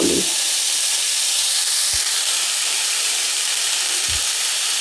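Stir-fry vegetables sizzling in oil in a stainless steel pan, a steady hiss, with a soft low thump about two seconds in and another near four seconds.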